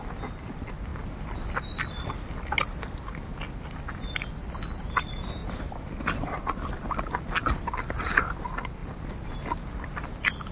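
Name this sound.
chewing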